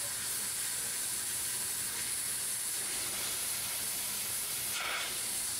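Omni 5000 dual-action airbrush hissing steadily as it sprays, with a brief louder burst about four and a half seconds in.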